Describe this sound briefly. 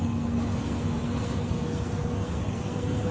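Steady low rumble heard inside a car's cabin as it drives through floodwater: engine and tyres running through standing water.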